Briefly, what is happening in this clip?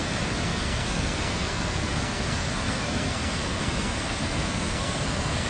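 Steady rushing of the Saltos del Monday, a large waterfall about 70 metres wide.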